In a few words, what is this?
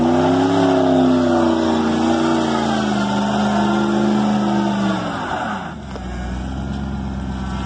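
truck engine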